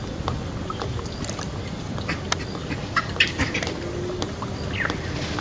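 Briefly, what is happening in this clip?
Brief high squeaks and short cries from a baby macaque.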